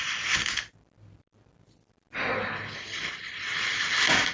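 Knife blade slicing down through kinetic sand twice, with a gritty rasping hiss each time. The first cut ends about half a second in; the second starts midway and finishes with a sharp click, the loudest sound.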